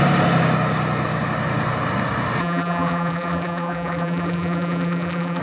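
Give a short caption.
Cummins diesel engine of a Sterling Bullet service truck running as the truck drives.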